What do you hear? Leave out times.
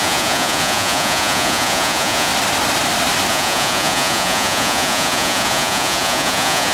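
Rushing white water over rocks in a fast stream: a steady, even rush of water noise.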